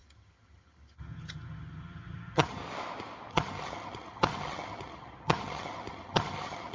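Five shots from a Taurus Model 85 .38 Special revolver, fired at about one a second, each sharp report followed by a short echo. The rounds are mild 158-grain lead round-nose handloads.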